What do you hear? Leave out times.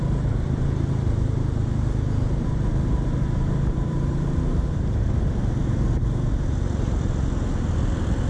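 Royal Enfield Classic 350's single-cylinder engine running steadily at cruising speed, heard from the rider's seat together with the rush of the ride.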